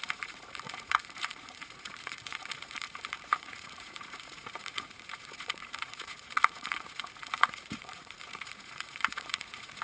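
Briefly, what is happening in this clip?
Underwater coral-reef ambience: a steady crackle of many irregular clicks and snaps over a hiss.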